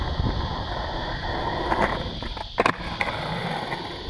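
Skateboard wheels rolling over rough concrete, with a quick double clack of the board about two and a half seconds in.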